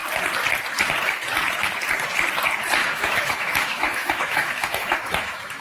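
Audience applauding, a dense patter of claps that thins and fades out near the end.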